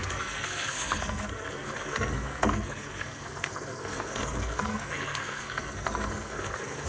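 Chicken curry with yogurt bubbling and sizzling in a wok while a spatula stirs it, with a few scrapes and knocks of the spatula against the pan. The masala is at the bhuna stage, frying down in its own fat.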